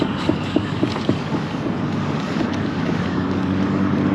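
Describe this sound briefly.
Wind buffeting the microphone over small waves slapping a kayak hull.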